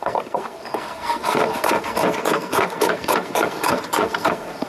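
A chef's knife chopping red bell pepper on a plastic cutting board: a quick, steady run of knocks, about three or four a second.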